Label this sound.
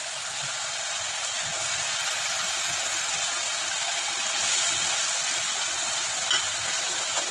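boiling gravy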